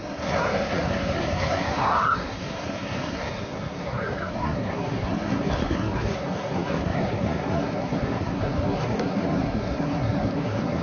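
Shallow sea surf washing steadily. A voice gives a short rising shout about two seconds in, the loudest moment.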